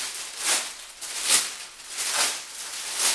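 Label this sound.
plastic wrap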